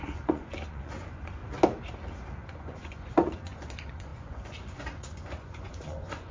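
Three sharp clicks, about a second and a half apart, with fainter ticks between: a hand tool knocking on the fasteners and bodywork of a Kawasaki ZH2 motorcycle. A low steady hum sits underneath.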